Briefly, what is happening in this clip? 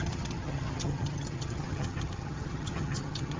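Road noise inside a moving car: a steady low rumble of tyres and wind, with occasional short clicks and rattles.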